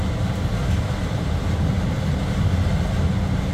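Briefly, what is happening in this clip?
Inside a Bombardier automated people-mover car running on rubber tyres along its guideway: a steady low rumble with a faint, even whine above it.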